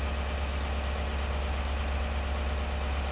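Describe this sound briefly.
Engine idling steadily: a deep, even hum that does not change.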